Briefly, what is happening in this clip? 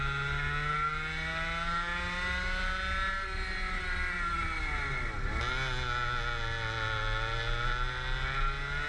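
Go-kart engine heard from the driver's seat, revving up along the straights and dropping in pitch as the kart slows for corners, over and over.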